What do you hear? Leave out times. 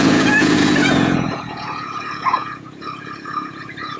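Suzuki Smash 115's single-cylinder four-stroke engine idling steadily, running again after it had stopped cranking.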